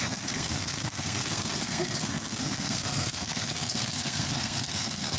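Chicken kabab patties of minced chicken and onion sizzling in hot oil on a blackened flat pan, a steady dense crackle.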